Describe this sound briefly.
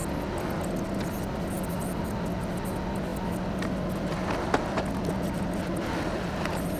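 TYM 2515H compact tractor's three-cylinder diesel engine running at a steady speed, with a few faint clicks and knocks now and then.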